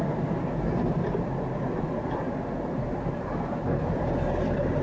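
Engine and road noise inside the cab of a large vehicle as it drives: a steady low drone with a faint engine hum.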